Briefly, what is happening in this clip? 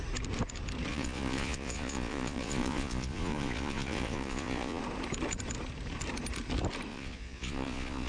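Mountain bike ridden along a dirt trail: a steady rush of wind and tyre noise with frequent rattles and clinks from the bike.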